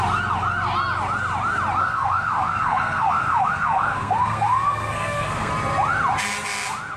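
Fire truck siren on a fast yelp, sweeping up and down about four times a second. About three and a half seconds in it breaks into a few short whoops, and near the end a slow rising wail begins. Truck engines run underneath.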